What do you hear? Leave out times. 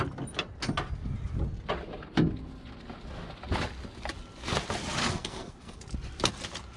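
Clanks and knocks as the rear cargo door of a work van is swung open and gear inside is moved.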